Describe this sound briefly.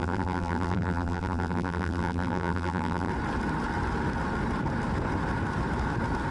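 Steady rush of wind and tyre noise on a bicycle-mounted action camera riding with a group of road cyclists at about 45 km/h, a constant low rumble with a faint steady hum.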